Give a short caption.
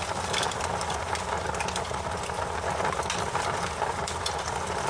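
Fire crackling in a fireplace: a steady hiss with frequent short, sharp pops.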